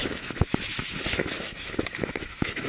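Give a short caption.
Contact noise from an action camera worn by a dog: irregular sharp knocks and clicks with rustling as the camera housing bumps and brushes against a bag and fabric.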